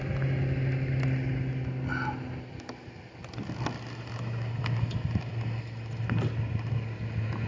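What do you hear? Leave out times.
Fishing reel being cranked as a hooked fish is fought from a boat.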